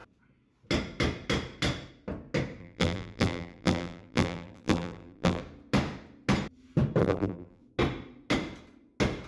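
A handheld gas torch hisses steadily for about a second. Then a hammer strikes the heated steel frame rail about twice a second, each blow ringing briefly. The rail is being knocked flat against the subframe connector clamped beneath it, which acts as a dolly.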